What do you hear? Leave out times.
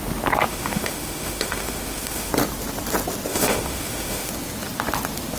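Close-miked eating sounds: chewing, with irregular wet mouth clicks and smacks.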